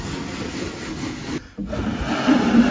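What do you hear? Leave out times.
Freshly pasted wallpaper being smoothed onto a ceiling by hand: a dry rubbing, scraping sound in three long strokes with short breaks between.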